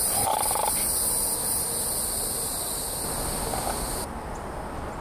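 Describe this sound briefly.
Night insects chirring steadily in a high, continuous band.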